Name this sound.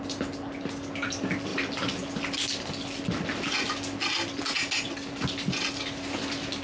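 water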